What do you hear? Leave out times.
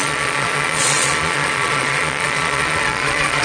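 Steady hum of a small electric motor, with a slight pulsing in its low note.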